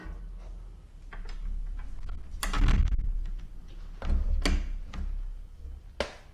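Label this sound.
bracket and drill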